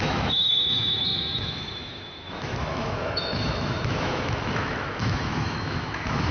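Indoor basketball game: a ball bouncing on the hardwood court amid player noise, with a long, steady referee's whistle blast about half a second in, and a shorter high tone a little later.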